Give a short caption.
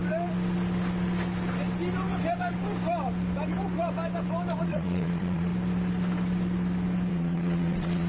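A steady low drone of constant pitch over a wash of wind and water noise.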